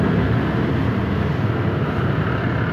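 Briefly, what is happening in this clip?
Motor-vehicle traffic.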